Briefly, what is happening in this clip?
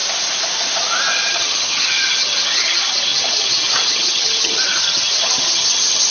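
Cicadas droning steadily in a high, even hiss.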